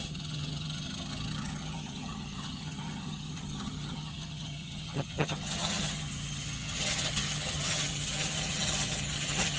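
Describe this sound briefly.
Engine of an OREC BM91 walk-behind harvester running steadily under load while it cuts elephant grass.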